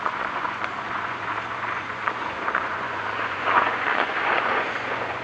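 Small fires on the track ballast crackling with many small ticks, over the faint low hum of a distant approaching train that grows slowly louder.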